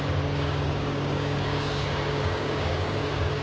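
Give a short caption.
A steady, even hiss with a constant low machine-like hum under it, unchanging throughout.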